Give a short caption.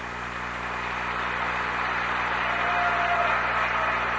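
Audience applauding.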